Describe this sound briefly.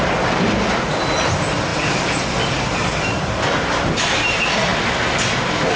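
Automated sack-palletizing machinery running: a steady mechanical din from conveyors and the stacking gripper, with scattered clanks and hisses.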